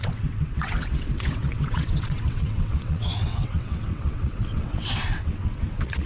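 A small engine running steadily nearby, a fast, even low thudding. A couple of short scuffs or splashes sound over it about three and four and a half seconds in.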